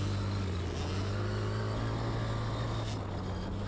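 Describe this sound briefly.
Dirt bike engine running while riding on a trail, its revs rising and falling.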